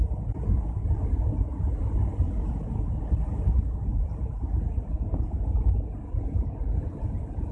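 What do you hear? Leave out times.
Dodge A108 van cruising at road speed, heard from inside the cab: engine, tyre and wind noise as a steady, fluttering low rumble that sounds like gurgling water.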